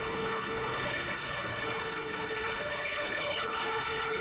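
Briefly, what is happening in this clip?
German fire engines' two-tone sirens (Martinshorn) sounding together and out of step as the turnout pulls away.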